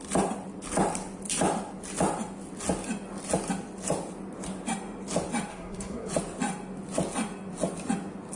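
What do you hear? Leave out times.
Large kitchen knife chopping a green vegetable on a cutting board.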